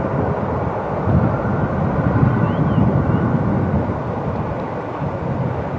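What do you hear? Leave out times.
Rhaetian Railway metre-gauge electric train, a locomotive hauling coaches, approaching.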